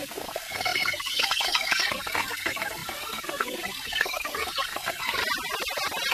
Rambapur, Siva Murati, Playground
India, Karnataka, Bijapur, Siva Murati, Shiva, Playground, children, This 85 feet cement and steel idol at Rambapur village 3Kms from City of Bijapur on the Ukkali road was unveiled on Feb 26th 2006 the auspicious day of Shivarathri. Sculptors from Shimoga toiled for 13 months to create the idol based on the design provided by the civil engineers from Bangalore.